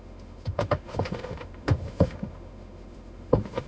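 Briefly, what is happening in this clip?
A small hand brush sweeping spilled, crumbled pelleted horse-bedding litter into a metal dustpan, with scraping strokes and a string of sharp knocks and clicks as the brush and pan strike each other and the floor.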